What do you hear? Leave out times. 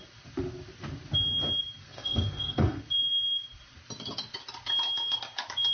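Smoke alarm sounding its high, steady beep in groups of three with a pause between groups, set off while the chicken was being seared.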